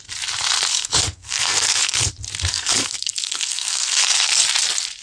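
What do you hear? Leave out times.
White crunchy slime packed with small beads being squeezed and pressed by hand, crackling and crunching.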